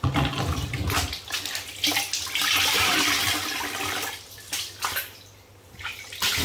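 Water pouring and splashing into a mop bucket as a soaked cloth is wrung out over it, loudest about two and a half to four seconds in, with a few short knocks from handling the bucket and wringer.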